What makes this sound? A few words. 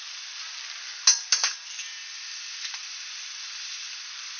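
spoon and bowl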